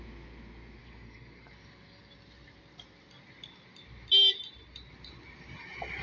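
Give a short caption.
Loaded trucks passing close by.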